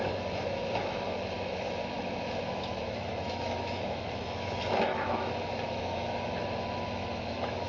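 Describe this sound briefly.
Demolition excavator's diesel engine running steadily.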